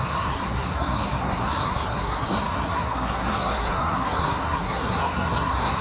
Rijeka, Croatia, Grasshoppers Game - Grasshoppers Birds - 3
Primorsko-Goranska županija, Hrvatska, 19 May 2013